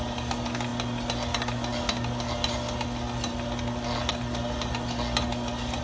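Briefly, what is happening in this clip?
Electric stand mixer running steadily with its dough hook kneading a stiff sweet bread dough, giving a constant motor hum with frequent light ticks and knocks. The dough is being kneaded to develop its gluten.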